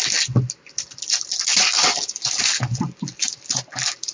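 Clear plastic wrapping on trading-card boxes crinkling and crackling in quick, irregular bursts as hands handle it and pull it off, with a few soft knocks from the boxes.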